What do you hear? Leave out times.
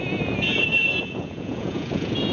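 Busy street traffic heard from a moving car: a steady rush of engines and road noise, with short, high vehicle horn toots sounding again and again.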